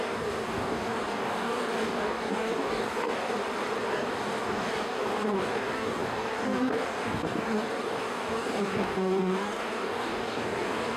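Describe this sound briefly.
Steady mass buzzing of thousands of honey bees just shaken from a package into an open top-bar hive, swelling louder now and then.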